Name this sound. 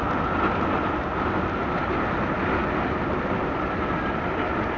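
vehicle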